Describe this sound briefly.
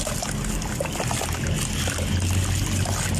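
Blocks of molded sand crumbling into a bucket of water under the hands: gritty crumbling with sloshing, trickling and splashing as the sand falls in and dissolves.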